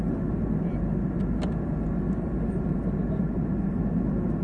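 Steady cabin noise of an Airbus airliner in flight: jet engine and airflow noise as an even low rush, with one faint click about one and a half seconds in.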